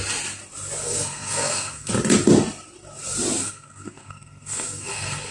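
Fabric rustling in about five short bursts as a doll swaddled in a blanket is handled close to the microphone, with a cluster of sharp knocks near the middle, the loudest sound.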